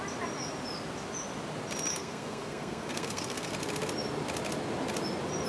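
Common kingfisher fledglings making short, high, thin calls, with bursts of rapid chittering about two seconds in and again from three to five seconds: begging as the male parent comes in to feed them. A steady low background hum runs underneath.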